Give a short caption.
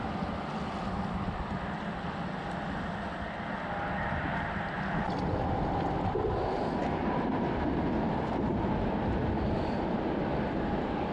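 Aerator air hose bubbling in a bucket of live shrimp.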